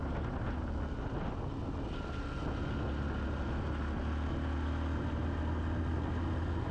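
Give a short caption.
A vehicle engine running steadily while on the move, its hum swelling and easing a few times, with wind noise on the microphone.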